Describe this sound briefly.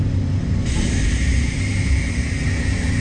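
Sawmill machinery running: a steady low rumble from the band headrig and live-roll conveyors.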